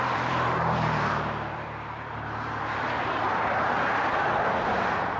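Road traffic passing: a vehicle's tyre and engine noise swells and fades, then swells again with a second vehicle, with a low engine hum under the first.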